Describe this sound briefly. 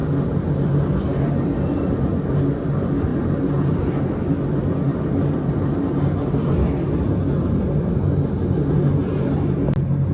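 Gornergrat Railway electric rack train running, heard inside the carriage: a steady low hum from the drive over a continuous rumble of the running gear.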